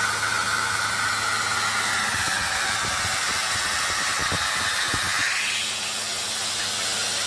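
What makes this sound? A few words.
hiss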